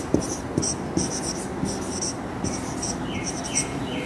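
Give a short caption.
Writing on a board: continuous scratchy strokes with a few light taps. An insect chirps in an even, repeating rhythm behind it.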